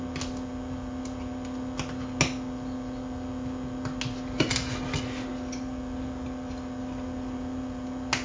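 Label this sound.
razor blade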